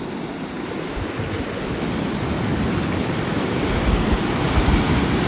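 Small ocean waves breaking and washing in shallow surf, growing louder toward the end as a wave breaks close by.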